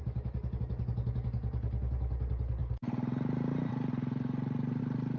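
Royal Enfield single-cylinder motorcycle engine idling with a steady, even thumping beat. About three seconds in the sound cuts abruptly to the engine running louder and steadier.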